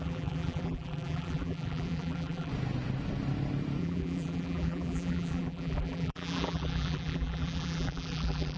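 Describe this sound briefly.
Vehicle engines running steadily in road traffic, with wind rushing over the microphone.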